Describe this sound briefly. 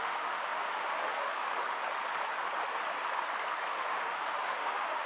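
Small stream running over rocks in little cascades: a steady, even rush of water that never changes.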